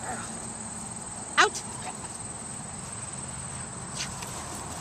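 Crickets trilling steadily on one high note. About one and a half seconds in, a single short, high cry rising in pitch is the loudest sound.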